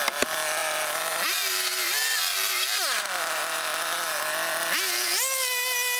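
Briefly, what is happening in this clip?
Two-stroke chainsaw cutting into a log, the engine at high revs and dipping under load.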